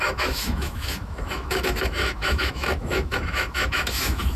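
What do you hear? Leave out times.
Pencil scratching on the wooden planking of a model ship hull in many short strokes, marking out lines. Faint throughout.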